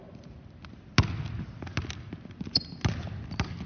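Basketball dribbled hard on a hardwood gym floor: about five sharp bounces ringing in the hall, the first and loudest about a second in.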